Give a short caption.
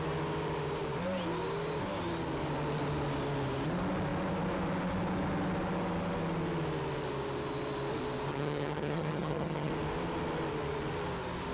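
Kaiser Baas Alpha drone's electric motors and propellers whining, heard close up through its onboard camera. The pitch keeps rising and falling as the motors speed up and slow down to hold and steer the drone.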